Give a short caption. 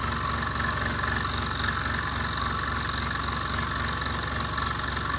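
Einhell TC-SS 405E scroll saw running, its blade stroking up and down as it cuts a curve through a thick piece of wood, with a steady motor hum under the scratch of the blade in the wood.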